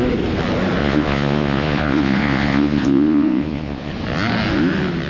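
250-class motocross bike's four-stroke engine revving hard through the gears, its pitch climbing and dropping over and over, with a short throttle-off about two-thirds of the way through before it picks up again. The sound cuts off at the very end.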